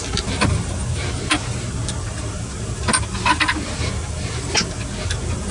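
A handful of faint, irregular clicks and light taps from a copper tee fitting and copper pipe being handled and fitted together.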